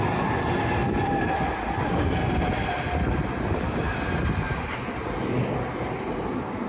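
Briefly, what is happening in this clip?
Southeastern Class 395 Javelin, a Hitachi electric multiple unit, running past close by as it slows into the station: a steady rumble of wheels on rail with a faint whine falling slowly in pitch, gradually fading.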